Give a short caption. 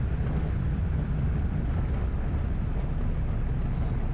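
Jabiru 2200A four-cylinder air-cooled aircraft engine running steadily at low power while the Avid Flyer taxis after landing, heard from inside the cockpit as a constant deep drone under a rushing noise.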